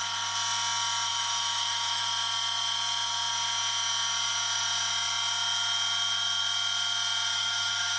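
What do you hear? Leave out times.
Oil friction-test rig running under a 1 kg load: an electric motor turns a steel shaft against a metal test sample, the contact lubricated with engine oil. It makes a loud, unbroken high-pitched whine of metal rubbing on metal over a low motor hum.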